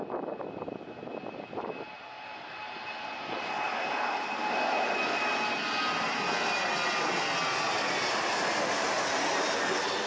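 Twin-engine jet airliner at take-off power climbing out overhead. The engine roar starts gusty and uneven, swells to its loudest as the jet passes above, with a high whine that slides slightly lower, and then cuts off abruptly near the end.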